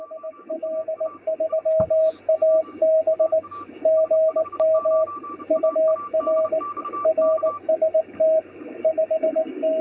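Morse code heard over a ham radio receiver: a steady-pitched tone keyed in short and long elements over receiver hiss, with a second, higher-pitched Morse signal keyed alongside until about seven and a half seconds in.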